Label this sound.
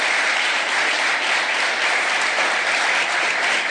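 audience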